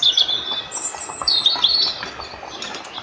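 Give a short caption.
Small birds chirping and trilling in short high-pitched calls that come and go, with a few light knocks in between.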